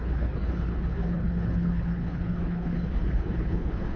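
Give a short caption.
Steady hum and whir of a stationary subway train standing at the platform with its doors closed, its onboard equipment running.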